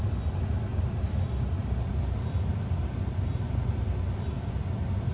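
Ford pickup truck's engine idling, heard from inside the cab as a steady low rumble.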